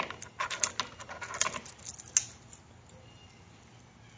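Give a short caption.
Light metallic clinking and rattling of a steel roller thrust bearing and its races being handled and slid along a lathe apron shaft by hand.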